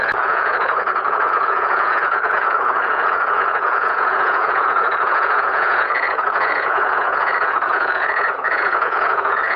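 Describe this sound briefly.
A dense breeding chorus of many black-spotted pond frogs, overlapping croaking calls running on without a break.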